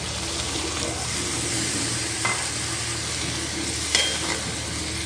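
Chicken curry sizzling in a black kadai as broth and chopped coriander go in, with a steel ladle stirring. Two sharp clicks of the ladle against the pan come around the middle.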